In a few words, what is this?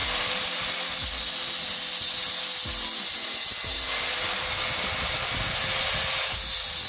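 power tool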